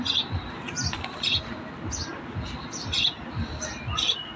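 Small birds chirping: short, high chirps repeating about twice a second.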